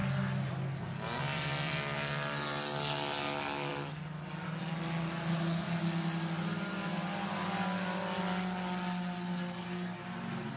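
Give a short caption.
Several race car engines running at speed.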